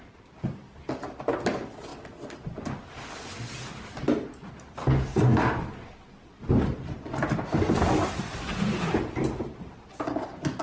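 A cardboard shipping carton being handled as the boxed iMac is lifted out of it: short knocks, cardboard scraping and rustling against the foam lining, and one loud thump about halfway through.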